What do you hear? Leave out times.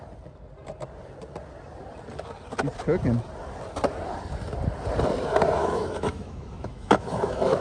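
Skateboard wheels rolling on a concrete bowl and flat concrete, with scattered sharp clacks of the board.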